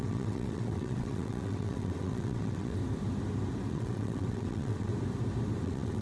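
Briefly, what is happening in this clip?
Cabin drone of an ATR twin-turboprop airliner in flight on its descent, heard inside the cabin: a loud, steady low hum with a faint steady whine above it.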